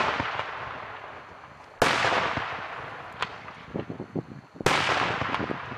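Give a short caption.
Daytime fireworks display, aerial shells bursting overhead.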